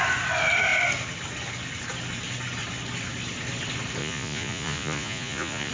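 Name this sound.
rooster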